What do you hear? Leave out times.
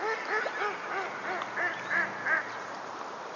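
Steady wash of sea surf with bird calls over it.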